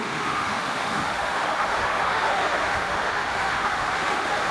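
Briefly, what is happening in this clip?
A train approaching on the line.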